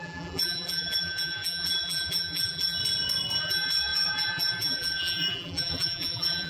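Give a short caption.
Temple bells ringing at a shrine.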